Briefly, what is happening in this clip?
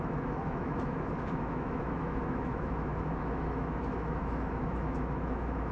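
Steady cabin noise inside an Airbus A321neo in flight at high altitude: a constant rush of airflow and engine drone with several steady low hums.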